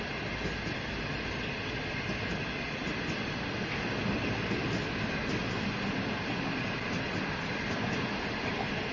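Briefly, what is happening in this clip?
Green China Railway passenger coaches rolling steadily past, a continuous rush and rumble of steel wheels on rail that stays at an even level throughout.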